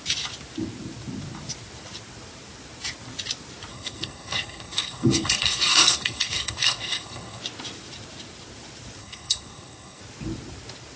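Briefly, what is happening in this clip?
Paper handling.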